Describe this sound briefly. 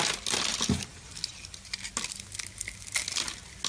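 Utility knife blade cutting through a bar of soap that has been scored into a grid, the small cubes crunching and breaking away in quick, irregular crisp scrapes, a few of them louder. The sound drops out abruptly a few times.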